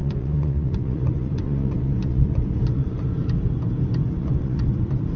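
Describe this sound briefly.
Steady low rumble of a car's engine and tyres on the road, heard from inside the cabin while driving along a highway.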